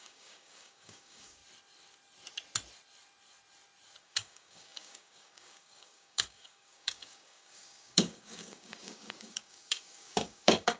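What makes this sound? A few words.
brayer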